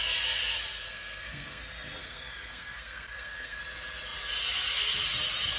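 DeWalt DCE591 20-volt cordless dual-cartridge applicator gun's motor running as it pushes two-part joint filler through the mixing nozzle into a floor joint. It eases off about half a second in and runs again from about four seconds in, over a steady low background noise.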